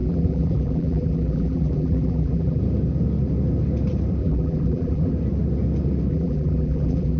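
Airbus A320 cabin noise during the climb after takeoff: a steady, loud low rumble of the jet engines and rushing airflow, heard through the cabin from over the wing.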